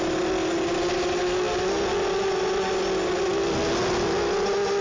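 Brushless motors and 5-inch props of a ZMR250 racing quadcopter (Cobra 2208 2000 kv motors, 5045 props) whining in flight, heard from on board. The pitch wavers and rises and falls a little as the throttle changes, with wind noise mixed in.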